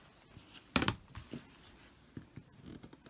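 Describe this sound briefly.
Cotton fabric and an acrylic quilting ruler handled on a cutting mat: short rustles and a few sharp knocks.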